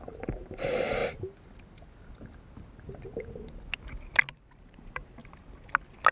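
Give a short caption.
Scuba diver breathing through a regulator underwater.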